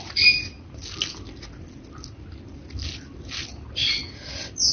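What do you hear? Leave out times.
Close-miked eating sounds.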